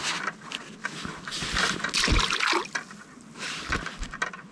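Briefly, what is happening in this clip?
Water splashing and sloshing in irregular bursts, mixed with knocks and rustles of handling.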